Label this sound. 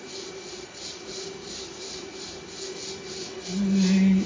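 paper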